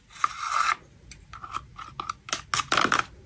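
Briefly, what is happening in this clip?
Metal palette knife stirring and scraping paint around a small cup, in three long runs of rapid small scrapes with short pauses between.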